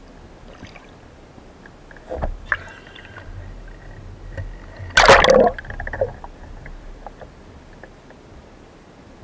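Underwater water noise with scattered small clicks and knocks, and a loud sudden rush of bubbling noise about halfway through that lasts about half a second.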